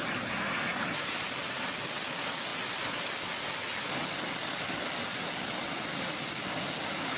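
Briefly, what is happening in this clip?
Turbojet engine of a truck-mounted decontamination machine running steadily at high power, blasting its exhaust and spray over passing armoured vehicles, with a loud roar and a strong high whine.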